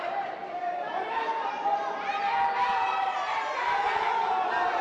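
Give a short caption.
Lucha libre crowd shouting throughout in a large hall.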